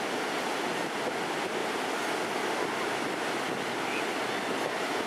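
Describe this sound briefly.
Ocean surf breaking on a beach.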